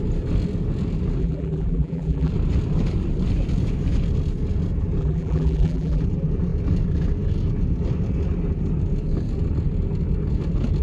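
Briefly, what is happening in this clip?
Steady low rumble of a car driving along a road, heard from inside the cabin: engine and road noise.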